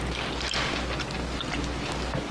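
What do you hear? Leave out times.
Forks and knives clinking and scraping on dinner plates at an otherwise quiet table: scattered short clicks, some with a brief ring, at irregular intervals.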